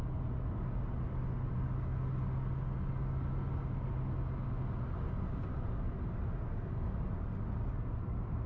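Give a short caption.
A car's engine and tyre road noise heard from inside the cabin while driving: a steady low engine drone that wavers slightly in pitch, over continuous road rumble.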